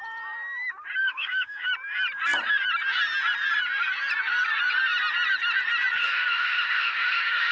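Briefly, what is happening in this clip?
Seaside soundscape of seabirds calling.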